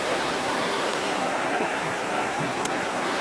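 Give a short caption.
Steady rushing of a shallow, rocky creek flowing over stones.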